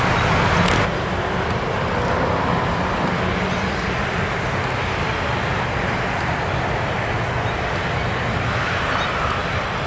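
Freight train rolling past with a heavy rumble, cut off sharply about half a second in. It is followed by a steady, quieter rumble and hiss.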